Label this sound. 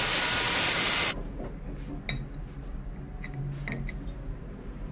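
angle grinder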